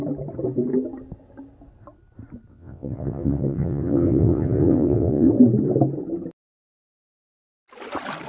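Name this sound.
water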